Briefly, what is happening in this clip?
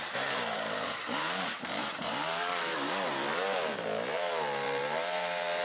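Two-stroke Husqvarna enduro motorcycle engine revving up and down repeatedly as the bike passes close and climbs a dirt slope.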